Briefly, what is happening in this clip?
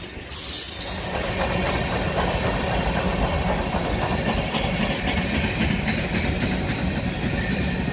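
Freight cars of a Union Pacific manifest train rolling past on the rails, a steady low rumble of wheels on track.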